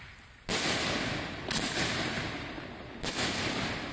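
Aerial firework shells bursting overhead: three loud bangs, the first about a second in and the others a second or more apart, each trailing off slowly in a rumble.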